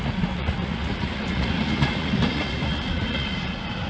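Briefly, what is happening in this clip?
Passenger train of vintage coaches behind an electric locomotive passing close by.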